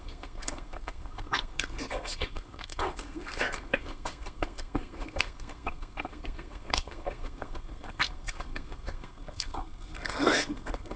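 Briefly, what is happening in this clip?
Close-miked biting and chewing of chocolate-coated ice cream bars: the hard chocolate shell crackles and crunches with each bite, amid a steady run of small crackles.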